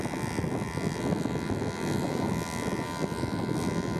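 Motorcycle engines running steadily in road traffic, heard from a moving vehicle: a steady high engine whine over rumbling road and wind noise.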